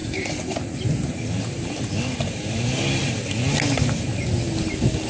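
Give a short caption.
An engine running in the background, its pitch rising and falling several times, with a few sharp clicks.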